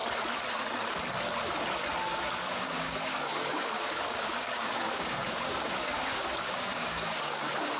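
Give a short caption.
Water gushing steadily from a fountain, an even rushing splash.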